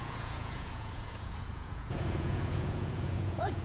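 Road traffic: motor vehicles running past on a street, the engine rumble growing louder about halfway through. A short rising chirp comes near the end.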